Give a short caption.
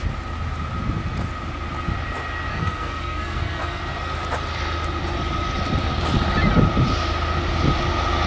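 Diesel locomotives of an approaching BNSF coal train: a low engine drone with a steady high whine over it, growing louder as the train nears.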